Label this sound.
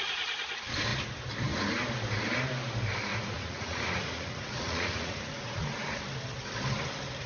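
truck engine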